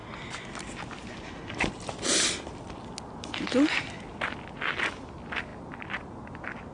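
A camera being set down on the ground, with a sharp knock and rustling of handling, then footsteps in toe shoes crunching away across a gravelly path, about a step every half second.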